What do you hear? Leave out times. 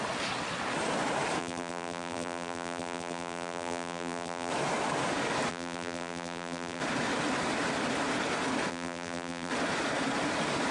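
Shallow river running over stones.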